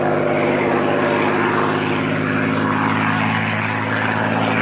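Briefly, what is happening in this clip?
P-51D Mustang's Packard Merlin V-12 engine and propeller running steadily as the fighter flies aerobatic manoeuvres high above.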